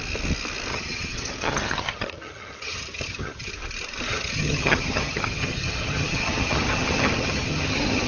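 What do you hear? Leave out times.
Mountain bike riding fast down a dirt singletrack: tyres rumbling over dirt, roots and rocks with many small knocks and rattles from the bike, under a steady high whine.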